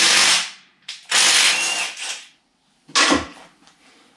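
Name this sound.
power tool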